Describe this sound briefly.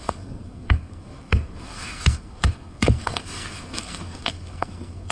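Small kindling hatchet chopping firewood into kindling on a wooden chopping block: about a dozen sharp strikes at uneven intervals.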